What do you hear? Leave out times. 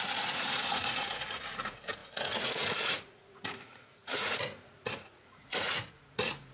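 Small metal trowel scraping and spreading cement paste over a foam base and model railroad track: a string of short scrapes.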